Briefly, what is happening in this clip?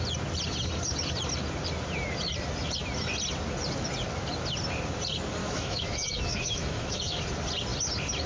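Small songbirds chirping.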